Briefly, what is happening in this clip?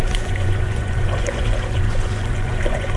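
Bass boat's outboard motor running steadily at speed, a constant low hum under the rush and splash of water along the hull.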